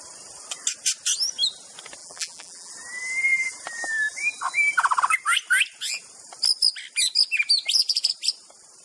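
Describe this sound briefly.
White-rumped shama singing.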